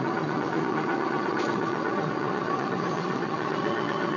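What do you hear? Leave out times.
Small ride-on tractor of an amusement-park track ride running steadily along, its motor giving a steady mechanical hum.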